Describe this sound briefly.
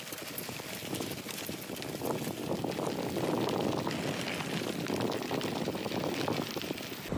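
Bicycle rolling down a gravel track: steady tyre noise with a faint hum and scattered clicks of loose stones.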